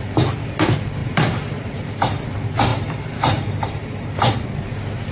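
Wooden spoon knocking against a nonstick frying pan while minced beef and tomatoes are stirred: about eight sharp clicks at uneven spacing, roughly two a second, over a low steady hum.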